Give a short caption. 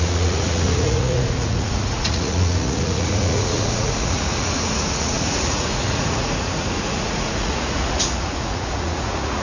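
Steady road-traffic noise from a busy multi-lane street.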